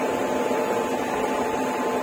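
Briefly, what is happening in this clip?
A pot of sinigang broth with tilapia boiling on a gas burner under its lid.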